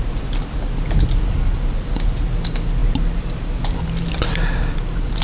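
Computer mouse clicking: scattered single clicks at an uneven pace as labels are dragged and resized, over a low steady hum.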